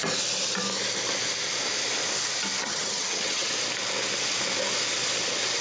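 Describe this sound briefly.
Sliced onions and mushrooms sizzling steadily in bacon fat and butter in a skillet, with a spatula stirring through them.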